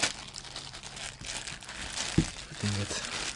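Clear plastic bag crinkling and rustling as it is pulled and crumpled around a cardboard box, with a single dull thump about two seconds in.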